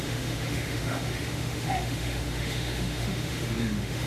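Restaurant room noise: a steady low hum of ventilation or air-conditioning fans, with faint voices in the background.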